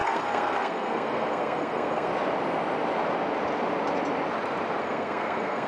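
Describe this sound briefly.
Heavy diesel trucks' engines running at a standstill, a dense steady mechanical noise.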